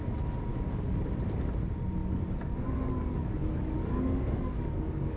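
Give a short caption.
Fountain 42 Lightning powerboat's engines running at speed across choppy water: a steady, loud drone whose pitch dips and rises slightly a few times, over a dense rush of wind and water.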